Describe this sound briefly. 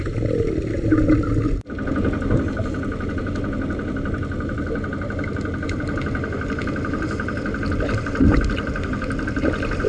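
Steady engine drone heard underwater, as it comes through an action camera's waterproof housing, with a low wash of water noise.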